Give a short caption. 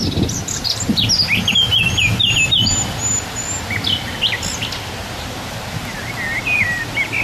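Small birds chirping and singing in quick, high calls.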